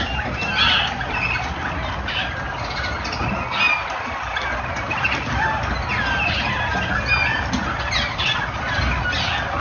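Harzer Roller canaries singing in their cages: an unbroken stream of overlapping short notes and trills.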